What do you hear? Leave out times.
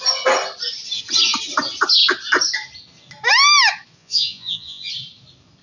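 Indian ringneck parakeet chattering in short scratchy bursts.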